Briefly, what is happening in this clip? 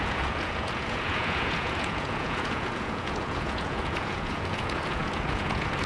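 A steady even hiss of noise with faint scattered ticks, serving as the masking sound of a subliminal-affirmations track.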